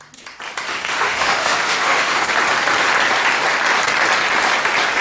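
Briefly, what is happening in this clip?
The last guitar chord fades out faintly.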